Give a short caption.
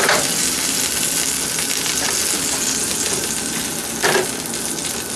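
Chicken drumsticks sizzling with a steady hiss on a wire rack in a hot electric oven. A few sharp clicks of metal against the rack sound as they are turned with tongs and brushed with sauce.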